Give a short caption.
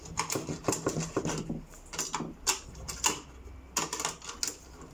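Irregular clicks, taps and light clatter of small hard parts and hand tools being handled on a tabletop: screwdriver bits in their holder and a screwdriver knocking against parts.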